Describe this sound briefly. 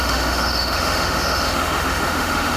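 Tractor engine idling steadily with an even, low hum.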